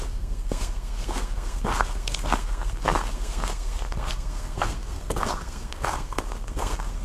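Footsteps walking on a gravel path at a steady pace, a little under two steps a second.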